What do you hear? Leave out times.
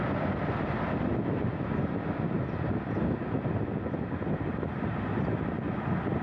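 A Rhine car ferry's engines running with a steady drone as it churns through the water, mixed with wind noise on the microphone.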